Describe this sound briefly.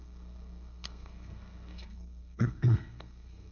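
Steady electrical mains hum from the church's sound system, in the pause between readings.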